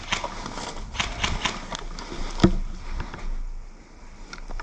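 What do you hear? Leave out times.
Airsoft guns firing.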